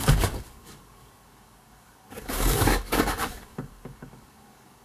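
Cardboard box flaps being pushed and rubbed together: a short scraping rustle at the start and a longer one about two and a half seconds in.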